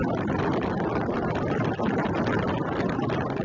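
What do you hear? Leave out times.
Speedboat under way: its motor running steadily with a dense rushing noise.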